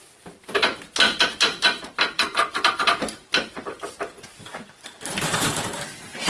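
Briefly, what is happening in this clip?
Steel transmission cooler lines clattering and scraping against the truck's frame and underbody as they are fed through by hand.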